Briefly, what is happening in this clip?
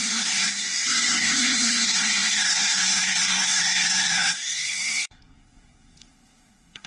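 Dremel rotary tool running at high speed, grinding at the steel rivet of a pair of scissors; its whine dips in pitch and recovers repeatedly as the bit bites and eases off.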